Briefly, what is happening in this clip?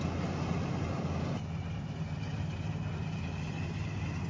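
Self-propelled combine harvester at work cutting standing wheat.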